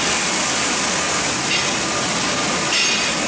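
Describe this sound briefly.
Mebor horizontal band sawmill running and sawing a softwood log.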